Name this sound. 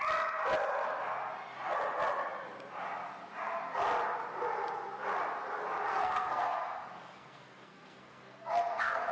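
dog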